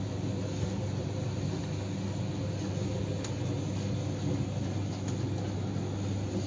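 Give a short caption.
Steady hum of a bakery's electric dough machines running.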